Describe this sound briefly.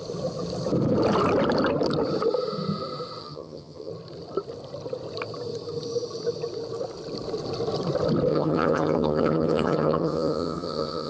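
Scuba diver breathing through a regulator underwater: a hissing inhale.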